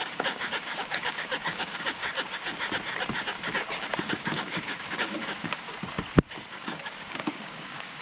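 Rain falling on a wooden boat and the camera, a dense, irregular run of small drop ticks, with one sharp click about six seconds in.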